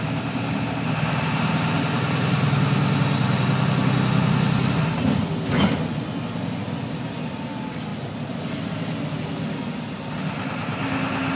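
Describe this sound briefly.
Inside a city bus.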